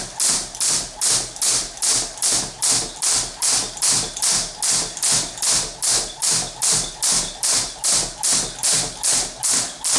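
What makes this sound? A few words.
jump rope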